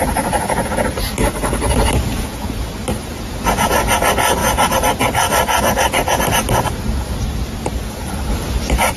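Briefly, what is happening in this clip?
Stylus tip scratching and tapping on an iPad's glass screen in quick, short drawing strokes.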